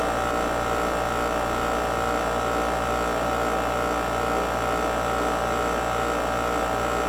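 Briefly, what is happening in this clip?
Mastercool 69110 refrigerant recovery machine running steadily, its compressor drawing refrigerant out of a car's A/C system into the recovery tank. It makes a steady hum, with a low, fast pulsing underneath.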